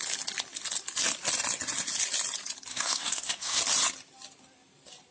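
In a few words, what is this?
packaging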